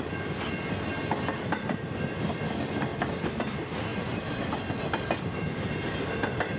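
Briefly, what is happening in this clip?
Freight train of continuous welded rail cars rolling past, its wheels clattering and clicking steadily over the track.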